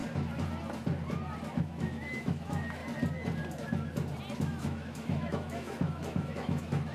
Jiron Ramirez Hurtado, Iquitos, Peru - Belen market sounds
Belen market sounds
Maynas, Loreto, Peru, 3 February, 14:19